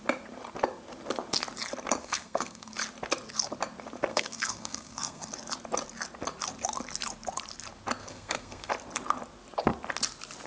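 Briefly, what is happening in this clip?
Close-miked eating of Krispy Kreme doughnuts: biting and chewing.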